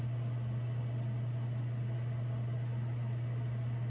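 A steady low hum with a faint hiss over it, unchanging throughout, from a machine running in a small room.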